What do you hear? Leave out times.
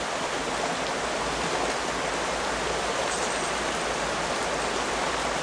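Small mountain creek's water running steadily over rocks, a continuous rushing with a few brief clicks.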